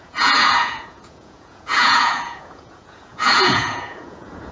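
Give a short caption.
Bhastrika pranayama (bellows breath).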